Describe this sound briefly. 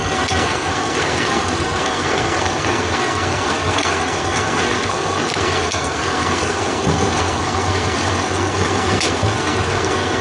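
Utility-knife blade cutting into a bamboo cage panel.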